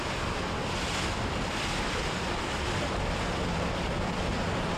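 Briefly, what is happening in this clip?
Waves washing and wind buffeting the microphone, with a faint low drone of boat engines underneath.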